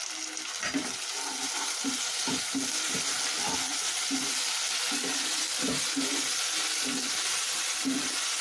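Chopped onions and ginger-garlic paste sizzling in hot oil in a nonstick kadhai, with a spatula stirring and scraping the pan in short repeated strokes.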